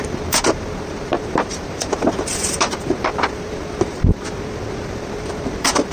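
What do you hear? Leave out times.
Wooden blocks and tools being handled on a workbench: scattered sharp clicks and knocks.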